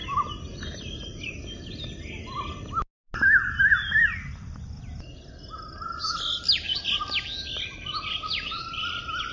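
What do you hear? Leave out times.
Nature ambience of many small birds chirping over a steady hiss.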